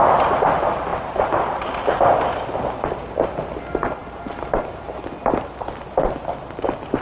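Slow, evenly paced footsteps clicking on a hard surface, about one step every three-quarters of a second. They are clearest in the second half, after a softer rustling start.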